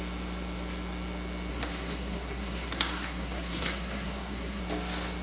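Creamy soup being ladled from a stockpot into a bowl: a few soft splashes and drips with light taps of the ladle, over a steady low hum.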